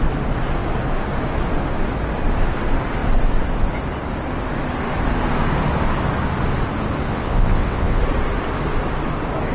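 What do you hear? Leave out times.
City street traffic.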